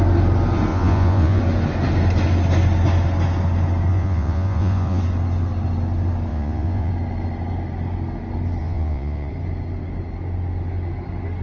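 NJ Transit diesel locomotive passing and pulling away, its engine running with a steady low rumble that slowly fades, with a few sharp clanks about one and a half to two and a half seconds in.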